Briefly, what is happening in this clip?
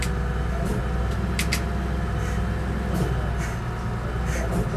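Forklift engine running steadily, with scattered clicks and knocks.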